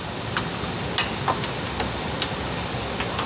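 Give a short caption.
Hand tools on a rear suspension bolt: a socket wrench and a combination wrench giving irregular sharp metallic clicks and clinks.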